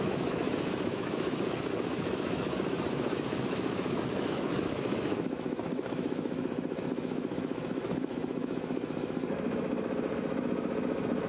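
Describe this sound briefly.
Steady engine drone with several fixed low tones.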